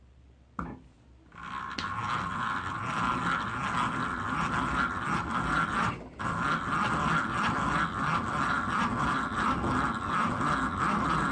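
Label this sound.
breast drill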